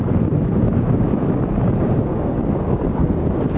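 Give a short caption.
Steady, loud wind rush buffeting the camera's microphone while riding an electric bike at speed.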